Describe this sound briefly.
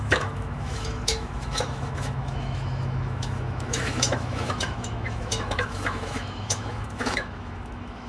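Campfire in a steel fire pit over a steady low rumble. After a cut.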